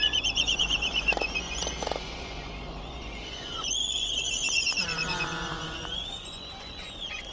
United States Minor Outlying Islands - Laysan albatross dance soundscape ...
Laysan albatross dance soundscape ... Sand Island ... Midway Atoll ... laysan calls and bill clapperings ... background noise from buggies ... open lavalier mics ... warm ... slightly blustery morning ...